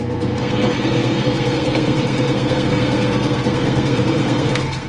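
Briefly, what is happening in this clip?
Metal lathe under power for a threading pass on a bolt, taking a 10-thousandths undercut to clean up a damaged thread.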